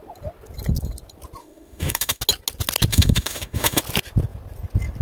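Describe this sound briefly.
Hatchet chopping dead lower branches off a spruce trunk.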